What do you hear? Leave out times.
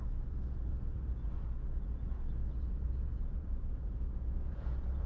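Engine and road noise inside a moving car.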